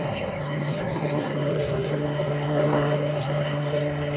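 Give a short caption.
Ducklings splashing and dabbling in a shallow tray of water.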